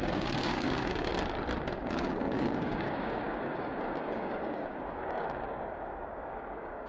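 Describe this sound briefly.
Starship SN9 prototype crashing and exploding on the landing pad.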